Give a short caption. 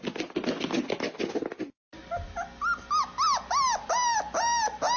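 A dog's claws pattering quickly on a hardwood floor as it runs.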